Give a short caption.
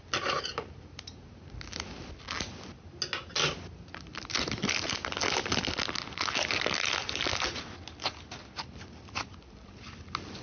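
Glossy slime squeezed by hand out of plastic piping bags and pulled apart. The sound is irregular bursts of plastic crinkling and crackly tearing.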